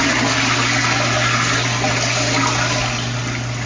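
Toilet flushing: a rush of water that starts suddenly and keeps swirling and draining steadily through the bowl.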